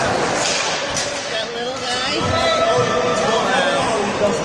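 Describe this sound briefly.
Overlapping, indistinct voices of players and onlookers calling out in an indoor ice rink during a youth hockey game, with a few sharp knocks.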